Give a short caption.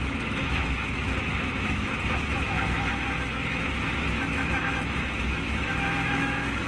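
Open-wheel race car's carbureted engine running steadily at race speed, heard from a camera mounted on the car itself, with wind noise over it.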